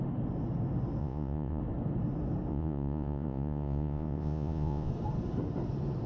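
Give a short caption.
Electric train running, heard from inside the driver's cab: a steady rumble of wheels on rail.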